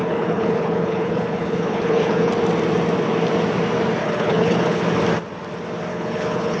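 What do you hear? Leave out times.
Diesel locomotive with a wedge snowplow running under power, its engine drone mixed with the rushing hiss of snow being thrown aside.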